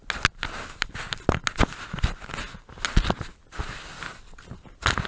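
Irregular crunching and knocking of a dog's paws treading and digging in snow right against the camera, with short scraping, crackly noise between the knocks.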